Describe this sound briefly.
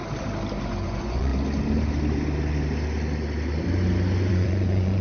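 Yamaha 80 hp outboard motor accelerating to get the boat under way.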